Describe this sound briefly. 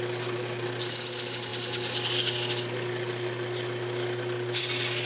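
Delta 46-460 wood lathe running with a steady hum while sandpaper is held against the spinning maple workpiece.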